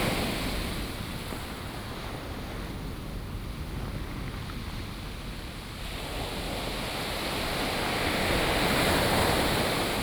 大武海濱公園, Dawu Township, Taitung County - Sound of the waves
Sound of the waves, traffic sound
Binaural recordings, Sony PCM D100+ Soundman OKM II